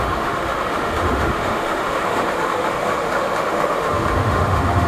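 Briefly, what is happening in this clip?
A truck engine idling steadily.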